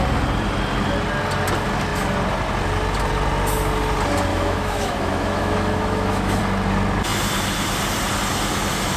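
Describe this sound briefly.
Heavy diesel engines of a Claas Torion wheel loader and a dump truck working at a silage pile, running steadily, with the engine pitch rising and falling as the loader revs while it lifts and moves.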